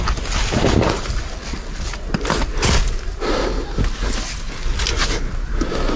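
Footsteps on leaf-littered ground strewn with twigs and debris: irregular crunches and snaps, the loudest about a half and two and a half seconds in.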